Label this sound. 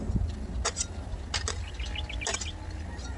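hoe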